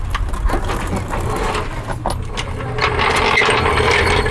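Steel floor jack rattling and clattering as it is rolled into place under the truck, the clatter growing dense and loud over the last two seconds.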